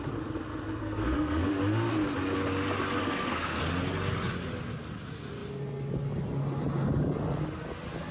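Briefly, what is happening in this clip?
1978 Polaris Cobra 440 snowmobile's two-stroke twin engine.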